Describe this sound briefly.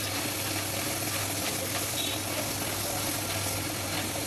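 Electric arc welding on a steel tractor frame: a steady low hum with an even hiss over it and a few faint ticks.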